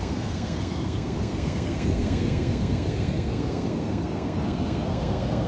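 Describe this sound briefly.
Ocean surf breaking and washing up a sandy beach, a steady rush of surf with no single wave standing out.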